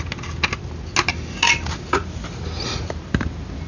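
Light plastic clicks and taps from a plastic scale-model Ford Thunderbird being handled as its hood is worked off by hand. There are several sharp, separate clicks about half a second apart in the first half, then one more later.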